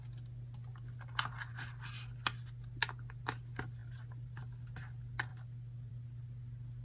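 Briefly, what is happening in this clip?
A small square of origami paper being folded and creased by hand: irregular crisp ticks and crackles.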